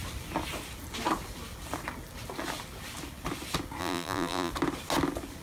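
Spoon spreading corn kernels in a disposable aluminium foil pan: faint, scattered scrapes and soft clicks, busier in the second half, with one sharper click about five seconds in.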